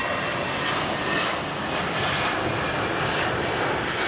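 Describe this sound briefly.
Boeing E-4B's four General Electric CF6-50 turbofans running at taxi power as the big jet rolls slowly along: a steady jet roar with a faint high turbine whine.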